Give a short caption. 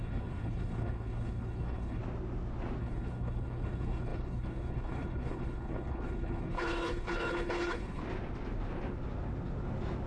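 Bus engine running steadily, heard from inside the cabin.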